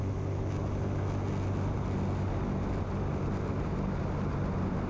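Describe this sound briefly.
Sea-Doo Spark personal watercraft's three-cylinder Rotax engine running at a steady speed while underway, over a steady hiss of rushing water and wind.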